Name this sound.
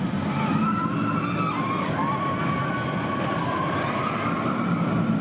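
roller coaster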